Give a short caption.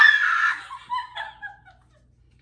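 A woman laughing hard in quick breathy pulses.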